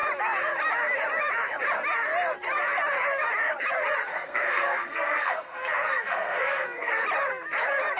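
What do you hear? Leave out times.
A pack of beagles bays and yelps nonstop, many voices overlapping, as the hounds give tongue while running a drag scent line.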